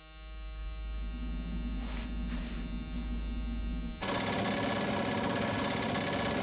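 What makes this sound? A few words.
exercise machine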